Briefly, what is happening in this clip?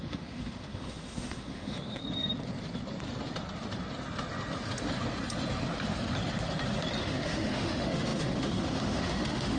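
Severn Lamb 15-inch gauge steam locomotive No. 3 Dougal running past on the track. Its sound grows as it approaches and fades as it draws away.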